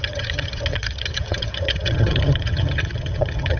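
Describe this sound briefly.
Underwater ambience recorded by a camera below the surface: a steady, muffled watery rush with a low rumble and many faint scattered clicks.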